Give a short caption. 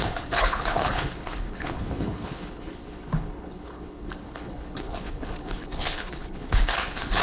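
Foil wrappers of Leaf Draft football card packs being torn open and crinkled by hand, with the cards inside handled and flicked.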